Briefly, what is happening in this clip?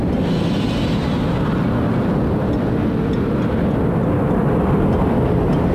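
Motorcycles riding at speed through a road tunnel: steady engine noise under a heavy, low rumble of wind on the microphone.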